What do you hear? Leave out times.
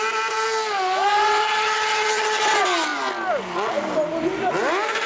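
Sport motorcycle engine revving hard up and down in quick swoops during stunt riding.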